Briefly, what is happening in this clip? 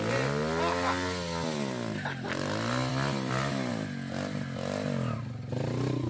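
Enduro dirt-bike engine revving up and down again and again.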